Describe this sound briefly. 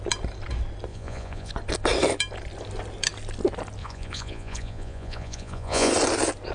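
Close-up eating sounds of spicy instant noodles: wet chewing, lip smacks and irregular short slurps, with occasional chopstick clinks on a glass plate, over a steady low hum.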